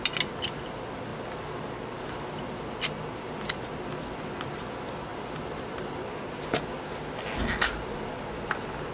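Scattered small clicks and taps as the die-cast metal body of a toy van is handled and set down among its parts, about a dozen in all with a small cluster near the end, over a steady background noise.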